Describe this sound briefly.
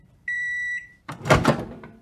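Microwave oven finishing its cycle: the running hum winds down.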